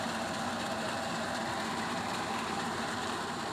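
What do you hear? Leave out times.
Small farm tractor engine running steadily while it drives a front-mounted vertical conveyor reaper.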